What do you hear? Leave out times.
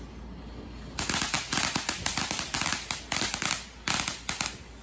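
Ground firework crackling.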